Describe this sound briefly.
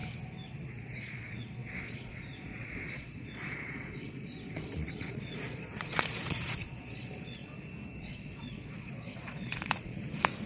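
Footsteps and the rustle of leaves and twigs, with a handful of sharp crackles, over quiet rural ambience holding a steady high-pitched whine and faint bird chirps.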